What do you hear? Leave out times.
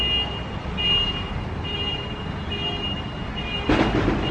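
Low, steady rumble of a WAP-7 electric locomotive and its passenger coaches rolling slowly into a station.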